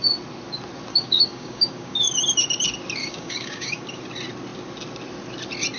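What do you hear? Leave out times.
A plastic Doraemon Happy Meal toy pushed back and forth over carpet by hand, its wheels and works giving runs of short high squeaks with a raspy scraping between them.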